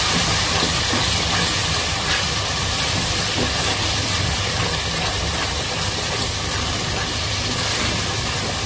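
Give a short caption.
Spice masala of onion paste and yogurt sizzling in oil with a steady hiss, stirred and scraped around the pan with a wooden spatula. This is the bhuna stage, where the masala is fried until the oil separates.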